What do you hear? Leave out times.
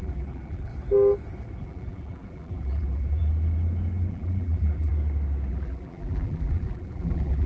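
Maserati sedan driving, heard from inside the cabin: a low engine and road rumble that swells and eases with the throttle.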